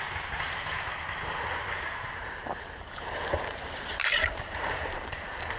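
Steady rustling and movement noise with a couple of faint clicks, then one sharp, loud crack a little past halfway, followed quickly by two fainter ones.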